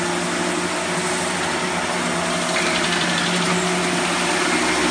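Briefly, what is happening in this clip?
Factory Cat XR40C ride-on scrubber dryer running.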